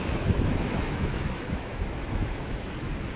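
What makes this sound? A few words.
ocean waves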